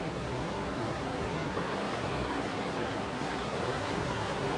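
Steady rushing noise of ocean surf on the shore.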